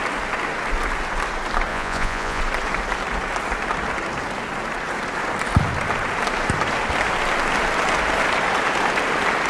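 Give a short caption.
Large audience applauding steadily.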